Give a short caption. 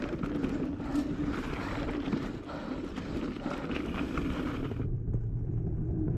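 Lapierre Zesty full-suspension mountain bike riding a rough dirt trail: tyre rolling noise with frequent rattles and knocks from the bike over the ground, and a steady hum underneath.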